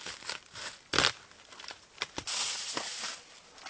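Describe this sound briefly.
Plastic stretch film and foil insulation sheet crinkling and rustling as they are handled and pressed onto a shelter wall, with sharp clicks and taps scattered throughout.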